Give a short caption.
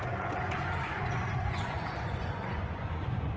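A basketball game on a gym court: the ball bounces repeatedly on the hardwood over background crowd chatter.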